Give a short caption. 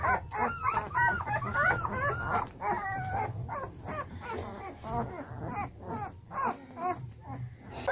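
A litter of Saint Bernard puppies whimpering and yipping.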